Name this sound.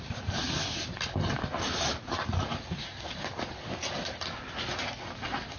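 paracord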